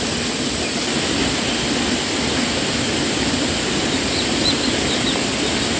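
Steady outdoor background noise, with a short run of faint, high bird chirps about four seconds in.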